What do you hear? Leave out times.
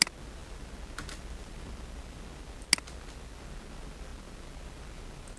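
Computer mouse clicks and keystrokes while editing code.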